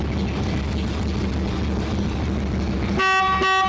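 Harley-Davidson Heritage Softail's V-twin engine running at a steady idle. About three seconds in, the bike's horn sounds in several short honks in quick succession, pressed from the left handlebar switch.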